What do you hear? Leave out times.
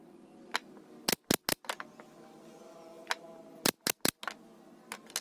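Pneumatic nail gun firing into pine strips, shooting nails into a wooden frame.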